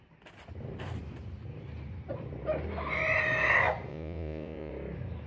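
Chickens: a few short clucks at the start, then one loud, drawn-out call lasting a little over a second about two seconds in, over a steady low rumble.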